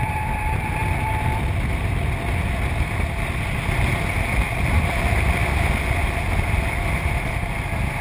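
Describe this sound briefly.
A Subaru being driven at road speed: steady engine, tyre and wind noise, heard from a camera mounted outside the car by the door mirror, swelling a little now and then.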